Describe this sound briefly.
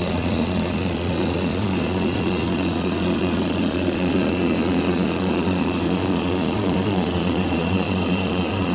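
Damp-proof course injection pump running steadily, a constant hum with a thin high whine, pushing injection fluid through the tubes to probes set in the brickwork.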